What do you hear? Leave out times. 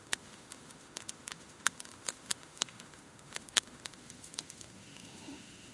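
A dog snoring in its sleep.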